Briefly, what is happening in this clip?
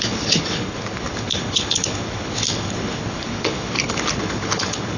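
Plastic pieces of a Rubik's 2x2x4 tower cube clicking and tapping against each other as they are fitted onto the core by hand: many light, irregular clicks.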